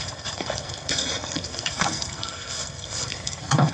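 A metal ladle knocking against a large aluminium cooking pot: sharp clinks about one and two seconds in, and a heavier knock near the end.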